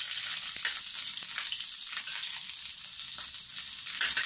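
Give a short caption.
Eggplant strips shallow-frying in oil in a wok.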